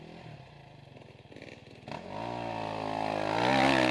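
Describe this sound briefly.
Off-road motorcycle engines revving in bursts, the pitch climbing and dropping as a dirt bike works up a wet clay hill climb.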